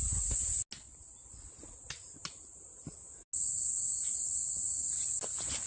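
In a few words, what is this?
insects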